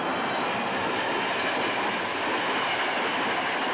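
Passenger train hauled by an electric locomotive passing at speed: a steady rushing noise of wheels on rails.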